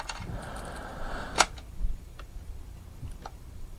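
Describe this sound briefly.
Bench handling noises during soldering: a few sharp clicks and taps of the soldering iron and circuit board.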